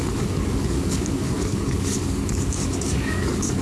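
Pen scratching on paper in a series of short, faint strokes as words are written by hand.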